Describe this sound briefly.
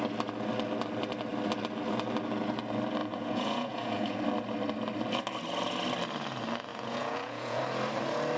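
Old muscle car engines at a drag race, revving and accelerating hard, their pitch rising and falling.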